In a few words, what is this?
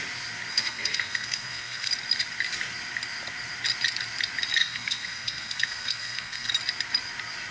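pipe wrench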